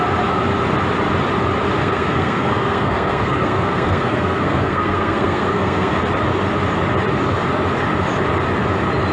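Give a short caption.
Vaigai Superfast Express passenger coaches rolling slowly along the platform as the train draws in to a stop, a steady rolling noise of wheels on rail.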